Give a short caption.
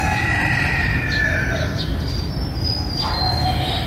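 Rooster crowing.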